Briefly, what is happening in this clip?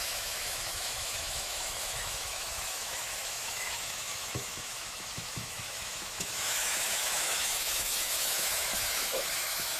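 Tomatoes and spice masala sizzling in a hot metal wok while a metal spatula stirs them, scraping and clicking against the pan.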